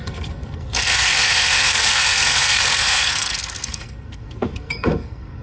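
Ratchet wrench clicking rapidly and continuously for about two and a half seconds as a fuel rail bolt is spun loose. It stops, and two short knocks follow near the end.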